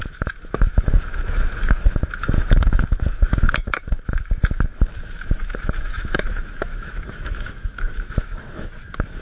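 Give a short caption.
Mountain bike rattling and clattering down a rocky trail, with dense knocks over loose stone and a low rumble underneath.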